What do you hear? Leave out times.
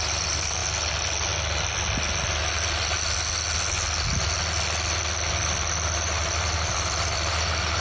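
Diesel engines of a row of John Deere tractors pulling cultivators through soil, a steady low drone that grows louder as they approach.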